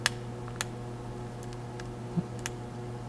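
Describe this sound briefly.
A few faint, scattered ticks of a fine metal tool tip touching a laptop logic board while a small surface-mount capacitor is taken off, over a steady low electrical hum.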